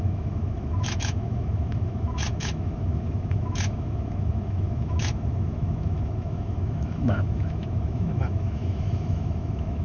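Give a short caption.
A steady low rumble runs throughout.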